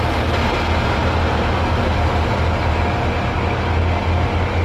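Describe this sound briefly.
Two-car KiHa 20 series diesel railcar set pulling away.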